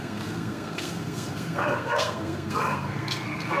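A dog barking twice in short barks, about two seconds in and again under a second later, over a steady low hum.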